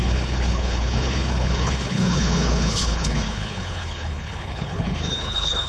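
Heavy diesel engine running steadily, its note shifting a couple of times, with a few sharp metallic clicks. A faint high squeal comes in near the end.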